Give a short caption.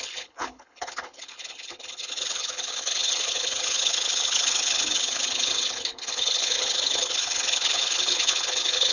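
Hand file rasping across the steel of a clamped chisel in long, steady strokes.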